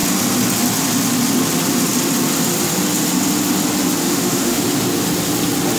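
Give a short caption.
Puffed-rice (muri) making machine running steadily: a belt-driven roasting drum and its drive wheels give an even, unchanging mechanical running noise with a low hum and a high hiss.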